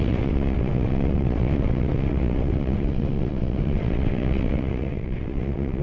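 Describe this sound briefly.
Wind buffeting an action camera's microphone in tandem paraglider flight.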